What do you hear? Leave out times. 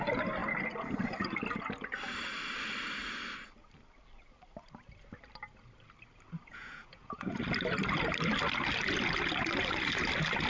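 Scuba diver breathing through a regulator: long gurgling rushes of exhaled bubbles alternate with the shorter hiss of each inhalation, three breaths in all.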